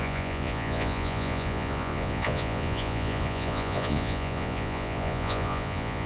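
Outdoor ambience: a steady low background rumble, with faint short chirps of small birds scattered throughout, including a brief trill about half a second in. About two and a half seconds in there is a single sharp click, followed by a thin held whistle.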